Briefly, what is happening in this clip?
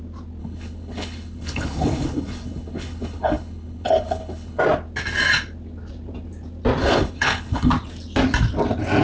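Knocks and clatter of tins, a can opener and a plastic bowl being handled and set down on a kitchen counter, over a low steady hum.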